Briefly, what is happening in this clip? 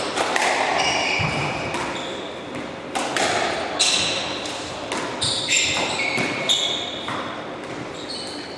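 Squash rally on a wooden court: the ball cracking off rackets and the walls, players' shoes squeaking sharply on the floorboards, and running footsteps.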